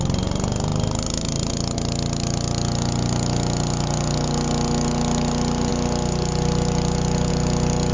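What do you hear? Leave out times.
Wood chipper's small gasoline engine pull-started.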